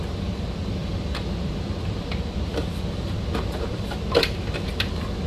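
Scattered small clicks and taps of plastic and metal as body clips are pushed onto the snug body pins of an Arrma RC car. The loudest click comes about four seconds in, over a low steady hum.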